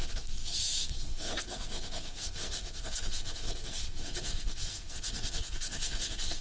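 Wax crayon scraping on paper in rapid back-and-forth strokes as an area is shaded in, with one brighter scrape about a second in.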